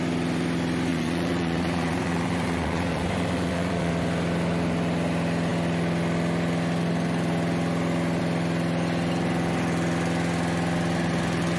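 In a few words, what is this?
lawnmower engine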